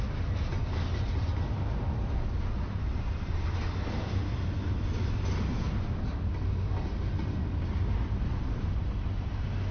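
Double-stack intermodal freight train rolling slowly past, its well cars giving a steady rumble on the rails with a few faint clanks in the middle.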